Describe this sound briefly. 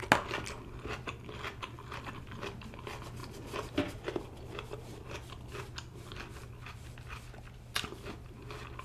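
Close-miked chewing of a mouthful of salad.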